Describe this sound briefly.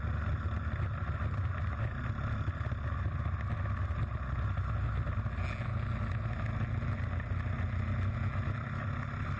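Honda GX160 single-cylinder four-stroke kart engine running steadily at high revs while the kart races, heard close up from an onboard camera.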